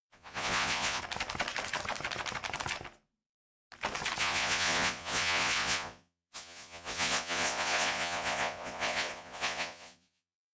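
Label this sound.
book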